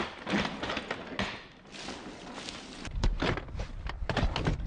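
A hard-shell suitcase being handled and loaded into a vehicle's back seat: a string of sharp knocks, clicks and thumps, with a low rumble joining in about halfway through.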